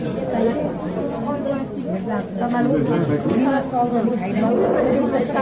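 Several people talking at once: overlapping chatter of voices, men's and women's.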